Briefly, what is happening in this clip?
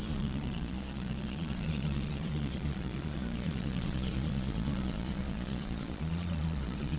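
Motorboat engines running with a steady low drone.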